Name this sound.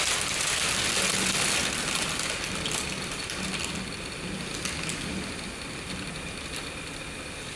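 paper rustling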